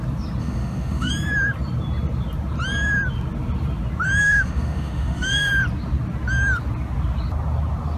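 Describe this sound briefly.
A three-week-old kitten mewing over and over.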